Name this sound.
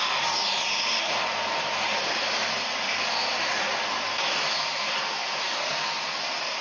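vacuum cleaner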